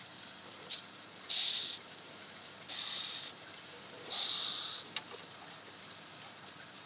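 Madagascar hissing cockroach hissing: a brief puff about half a second in, then three separate hisses of about half a second each, air forced out through its breathing pores. It is the disturbance hiss given as it is touched by a hand.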